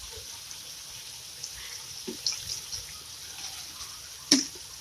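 A cooking utensil clinking against a metal wok as pork adobo is stirred, with a few light clicks and one sharp clink about four and a half seconds in, over faint liquid sounds.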